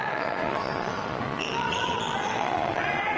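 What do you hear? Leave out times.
A basketball dribbled on a hardwood gym floor, the bounces sounding through a steady din of crowd voices and shouting that echoes around the gym.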